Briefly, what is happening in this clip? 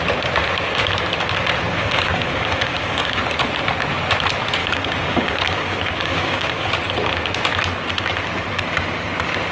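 Model train, a streamlined A4-type locomotive hauling a rake of coaches, running on the layout track: a steady rumble with a dense clatter of small clicks, loudest as the coaches pass close.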